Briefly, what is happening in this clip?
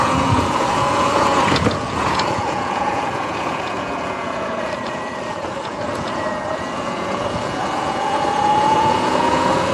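Sur-Ron X electric dirt bike under way: the motor's whine glides down in pitch as it slows.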